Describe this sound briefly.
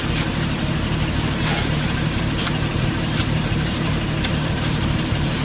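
Concrete mixer truck's diesel engine idling steadily, with scattered light knocks and scrapes of hand tools working wet concrete.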